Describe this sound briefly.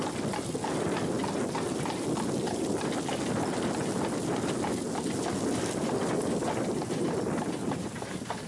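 Horse-drawn carriage on the move.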